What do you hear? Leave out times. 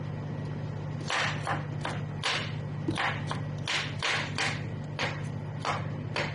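Kitchen knife chopping a cucumber on a cutting board.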